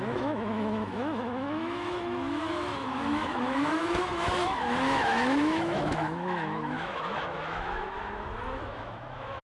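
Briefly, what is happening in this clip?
Two drift cars battling in tandem, engines revving up and down over and over as the drivers work the throttle, with tyres screeching as they slide sideways.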